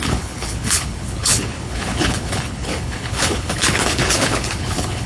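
Thin potato chips being bitten and chewed: an irregular scatter of short, sharp crunches, several close together around the middle, with some crinkling of the foil chip bag as it is handled.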